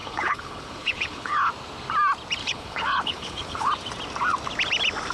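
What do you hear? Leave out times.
Ducklings peeping over and over while being hand-fed: many short, high calls, some falling in pitch, in quick irregular runs.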